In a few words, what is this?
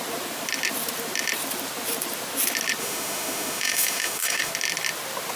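scissors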